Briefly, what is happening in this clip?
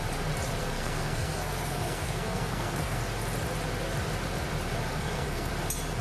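Green banana kofta balls, dipped in cornflour slurry, sizzling steadily as they deep-fry in oil in a kadai. A spatula taps against the pan a few times.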